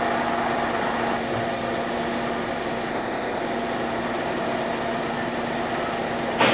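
An engine running steadily with a constant hum, and a single knock about six seconds in.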